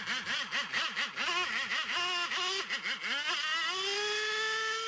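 IR 40 racing two-stroke glow engine of an F3D pylon racer running on the ground with the model held nose-up, its pitch swinging rapidly up and down several times before climbing to a steady high-pitched whine about four seconds in.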